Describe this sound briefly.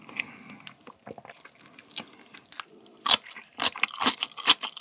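Close-miked eating sounds of spicy ramen: wet slurps of noodles and broth, chewing, and crunchy bites of kimchi early on. The clicks and slurps come in rapid clusters with brief pauses between mouthfuls.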